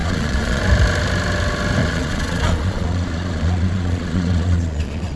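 A car's engine idling steadily.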